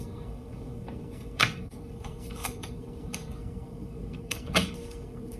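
A few sharp clicks and taps of a screwdriver and fingers on a laptop's bottom cover as it is fitted and screwed back on, the two loudest about 1.5 and 4.5 seconds in, over a faint steady hum.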